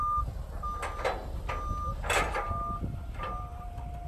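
Forklift reversing alarm beeping evenly, five beeps a little under a second apart, over a low engine rumble. Sharp metal clanks and rattles from the loaded cargo dolly and container come in between, the loudest about halfway through.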